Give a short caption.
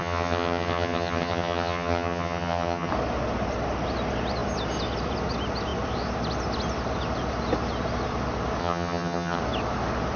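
A steady low hum under a rushing outdoor noise.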